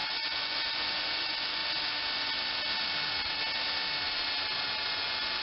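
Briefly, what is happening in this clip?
Electric drill spinning up and running steadily as its bit bores through the plastic head of a car key.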